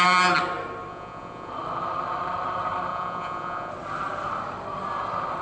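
A man's chanted prayer recitation, amplified through the mosque's sound system, ends just under half a second in. After that only a faint steady hum of the hall and sound system remains.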